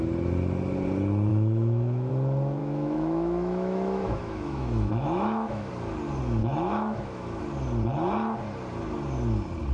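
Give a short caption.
BMW 640i Gran Coupe's turbocharged straight-six running through a HE'ART aftermarket exhaust, heard at the tailpipes. It idles.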